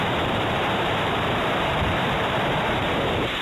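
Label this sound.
noise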